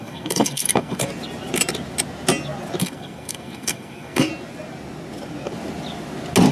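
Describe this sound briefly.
Metal hand tools being handled at a workbench: a scatter of short, sharp clicks and taps.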